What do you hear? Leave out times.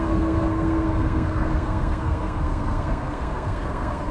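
Rumble of wind on the microphone and tyre noise from riding along a paved trail.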